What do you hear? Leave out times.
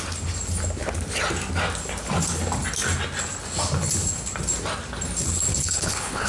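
Two young beagles play-fighting on a tile floor: scuffling and clicking claws, with the dogs' own play noises.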